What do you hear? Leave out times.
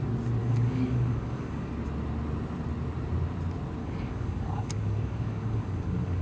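A car engine running at a steady low idle.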